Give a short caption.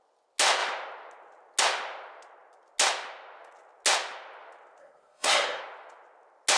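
AR-15 rifle fired one round at a time.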